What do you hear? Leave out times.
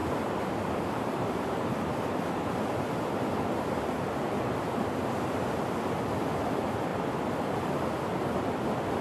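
River rapids rushing steadily over rocks.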